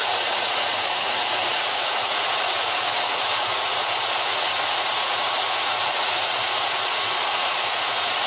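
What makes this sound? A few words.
food processor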